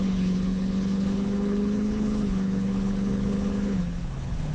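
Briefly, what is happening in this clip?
Tuned Ford F-250 Super Duty diesel V8, heard from inside the cab, accelerating hard under full throttle.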